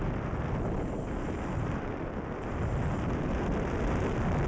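Wind rushing and buffeting over the microphone of a moving motorcycle, loud and steady, with the engine running underneath.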